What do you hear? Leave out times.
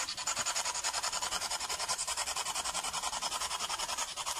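Steady hiss of static with a fast, even fluttering pulse, running without a break.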